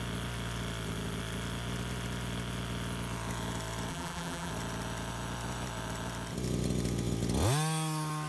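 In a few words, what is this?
RC car engine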